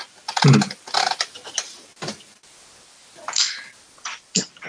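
Irregular short clicks and brief noises picked up over a video call, typing-like, with a short snatch of a voice about three-quarters of half a second in.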